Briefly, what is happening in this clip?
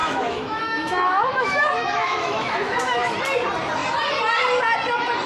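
Many schoolchildren's voices chattering and calling out at once.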